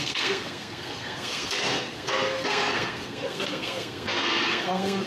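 Indistinct voices with several sudden bursts of clatter or knocking, the loudest about one and four seconds in.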